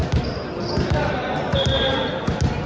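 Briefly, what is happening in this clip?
Volleyballs being hit and bouncing on a hardwood gym floor: irregular sharp smacks that echo around a large gymnasium, amid players' voices and chatter.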